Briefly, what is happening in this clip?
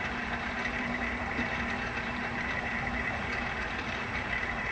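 Steady mechanical hum and hiss from a small motorized turntable turning a display stand.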